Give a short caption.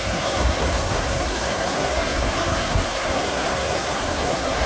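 Small waterfalls cascading over rock ledges into a pool: a steady rush of falling water, with an uneven low rumble underneath.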